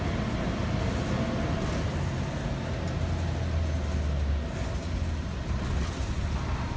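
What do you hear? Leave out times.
2001 Gillig Low Floor transit bus running, heard from inside the cabin: a steady low engine and road rumble with a faint steady whine above it.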